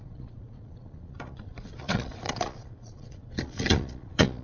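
Crisp crackles and clicks from the brittle shell of a dry sweet tamarind pod being cracked and peeled by hand, in two short spells, the second ending in a sharp click.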